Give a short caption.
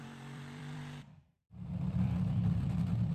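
Modified V8 pulling-tractor engine running hard under load while dragging the weight sled, a steady note that slowly fades as it pulls away.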